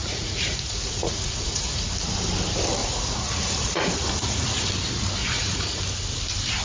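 Diced onion, carrot and garlic frying faintly in butter in a nonstick frying pan, with a wooden spatula stirring and now and then scraping the pan; the loudest scrape comes about three and a half seconds in.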